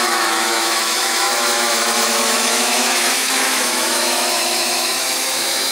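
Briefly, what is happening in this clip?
Quadcopter's electric motors and propellers buzzing steadily as it descends slowly under autopilot to land. The pitch of the hum wavers as the motors adjust their speed.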